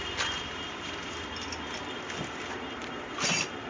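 Steady room noise with a faint click near the start and one short, sharp clack about three and a half seconds in: handling noise from unpacking accessories out of a carton.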